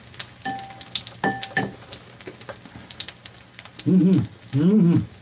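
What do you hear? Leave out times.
Batter-coated dureup shoots (dureup-jeon) frying in oil in a pan on a portable gas burner.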